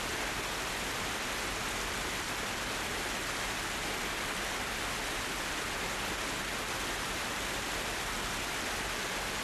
Lexington Ave, New York, NY, USA - Sunken Plaza Waterfall
Sounds from the artificial waterfall at 601 Lex Ave - recorded at the sunken plaza level.